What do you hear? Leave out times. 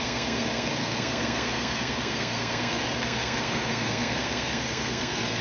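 Large band sawmill running: a steady, even machinery drone from the bandsaw and its drive.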